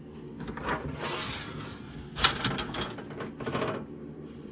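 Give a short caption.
A metal electrical enclosure's door being unlatched and swung open.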